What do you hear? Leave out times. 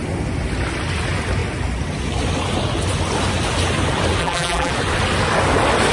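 Steady rush of waves and wind.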